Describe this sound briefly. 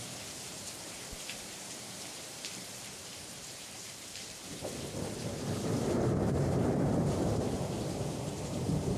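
Steady rain.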